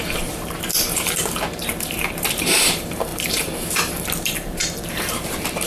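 Soft chewing and mouth sounds of people eating, with scattered small clicks and smacks and one brief louder noise about two and a half seconds in.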